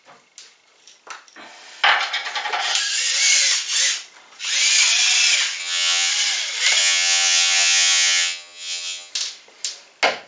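Electric spice mill grinding seasoning in several bursts, a whirring grind whose pitch wavers up and down, with a few light clicks before and after.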